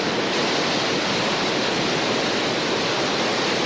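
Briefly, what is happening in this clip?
Whitewater rapids on a creek running about 1,820 cfs: a steady, unbroken rush of churning water.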